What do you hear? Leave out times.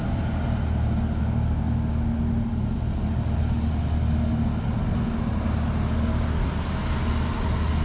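Hyundai R340L crawler excavator's diesel engine running steadily as the machine moves, with a few sharp clanks from its tracks or hydraulics now and then.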